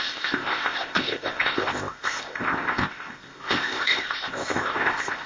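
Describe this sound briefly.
Water slapping and splashing against a drifting boat's hull, with irregular knocks and clicks on board.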